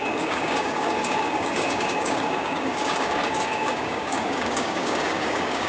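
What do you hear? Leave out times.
JR East 201 series electric commuter train running at speed, heard from inside the driver's cab: a steady rumble of wheels on rail with scattered clicks over the rail joints.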